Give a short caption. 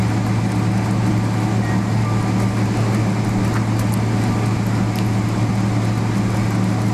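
Cabin noise inside a Boeing 777-300ER taxiing after landing: the GE90 engines at taxi idle give a steady low hum under an even rushing wash of noise.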